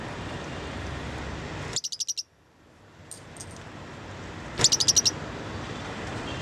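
A caged parakeet chirping in two quick runs of about six high chirps each, the first about one and a half seconds in and the second about four seconds in, over a faint steady hiss.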